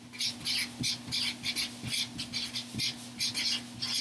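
Marker writing on chart paper: a run of short, faint scratchy strokes as the words are written by hand.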